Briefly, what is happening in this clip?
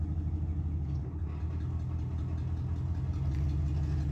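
Vintage Ford pickup's engine running at a steady idle.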